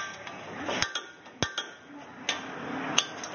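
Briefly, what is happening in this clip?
Metal hand tools and parts clinking and clicking in short, scattered knocks while a truck's front brake and hub are worked on.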